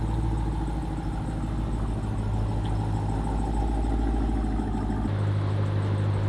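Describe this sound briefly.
A car engine running steadily with a deep, loud hum.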